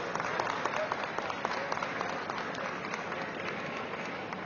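Audience applauding, a dense patter of many hands clapping that thins and fades toward the end.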